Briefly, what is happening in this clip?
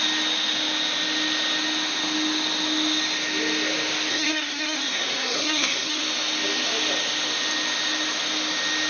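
Canister wet-and-dry vacuum cleaner running steadily with a constant motor hum, its hose sucking up debris from the floor.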